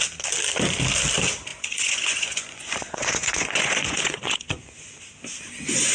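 Clear plastic packaging crinkling and rustling as it is handled and pulled off a laptop, with irregular crackles. It eases off briefly about four and a half seconds in, then rustles again.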